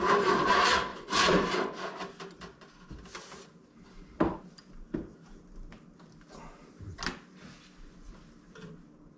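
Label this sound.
sheet metal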